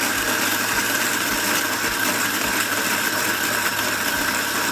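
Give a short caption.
Kalita NEXT G electric coffee grinder running steadily as it grinds a batch of coffee beans, with a low-pitched motor hum.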